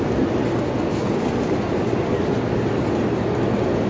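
Steady reverberant din of a busy railway station hall, the mixed noise of people and rail traffic echoing under the roof.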